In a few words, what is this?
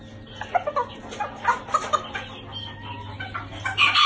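rooster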